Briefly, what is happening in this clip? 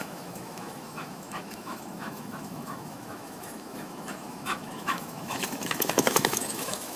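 A German Shepherd and a small terrier playing rough together.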